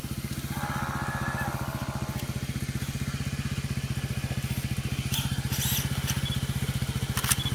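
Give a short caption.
A loud, steady low hum, like an idling engine, with a few short, fainter mid-pitched sounds and sharp clicks over it.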